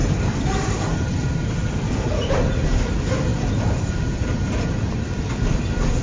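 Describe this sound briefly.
Freight train of coal gondola cars rolling past on steel rails: a steady loud rumble of wheels on track with clickety-clack and a few brief wheel squeals.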